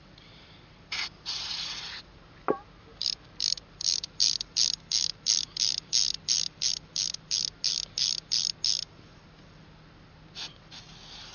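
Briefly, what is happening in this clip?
Hand-cleaning the small gears of a disassembled electric winch: a sharp metallic click, a longer hiss.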